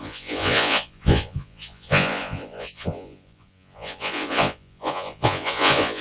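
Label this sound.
plastic bag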